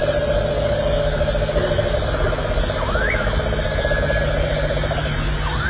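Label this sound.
insects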